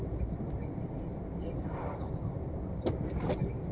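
Steady low rumble of a lorry's engine and tyres on the road, heard from inside the cab, with two sharp clicks about three seconds in.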